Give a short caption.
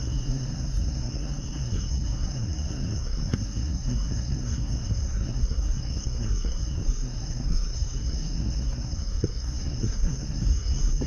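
Chorus of crickets and other night insects trilling steadily in several overlapping high pitches, with a low rumble underneath.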